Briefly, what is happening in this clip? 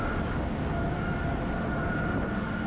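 A ride train rumbling steadily along its track.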